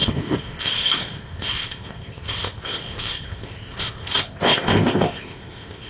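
Irregular metallic clinks and scrapes of hand tools and loose parts, with a louder burst of clatter about four and a half seconds in.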